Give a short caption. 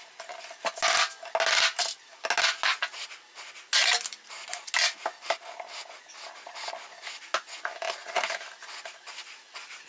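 Wooden workpieces and dowels being handled and fitted together on a workbench: irregular knocks, taps and clatters of wood on wood and on the bench top.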